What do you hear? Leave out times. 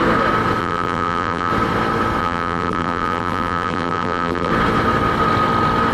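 Motorcycle engine running under way with wind noise.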